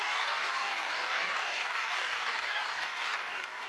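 Large arena crowd applauding at the end of an uneven bars routine, a steady, dense clapping that eases slightly near the end.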